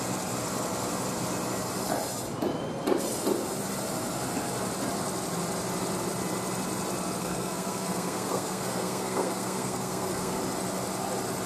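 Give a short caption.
Electric passenger train running on the rails.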